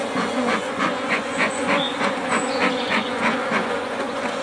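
Honeybees buzzing steadily over an open hive, with a quick series of short hisses from a bellows smoker being pumped over the frames.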